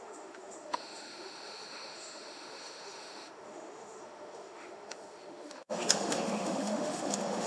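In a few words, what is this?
tit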